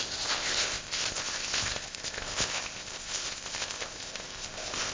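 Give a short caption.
Bundle of dry cut water reed rustling and crackling as it is handled and bound with a strip of willow bark, with many small irregular snaps from the stems.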